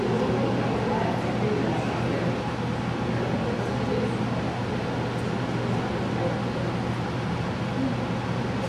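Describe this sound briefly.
Steady room ambience of a large hall: a constant low hum under faint, indistinct background chatter.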